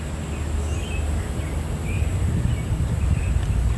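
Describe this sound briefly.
Outdoor woodland ambience.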